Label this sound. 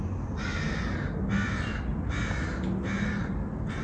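bird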